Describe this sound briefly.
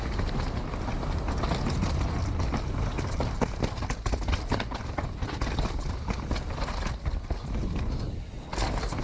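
Commencal Supreme downhill mountain bike ridden fast over rocks and roots, heard from an action camera on the rider: tyres crunching and the bike rattling and clattering with many sharp knocks over a steady low rumble.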